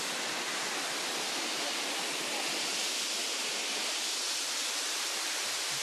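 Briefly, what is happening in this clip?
Bâlea Waterfall's water cascading down steep rock steps: a loud, steady rush of falling water.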